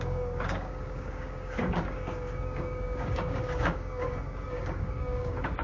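JCB backhoe loader working: its diesel engine drones steadily with a steady high whine over it as the backhoe arm swings and digs, and sharp knocks and clanks come every second or so.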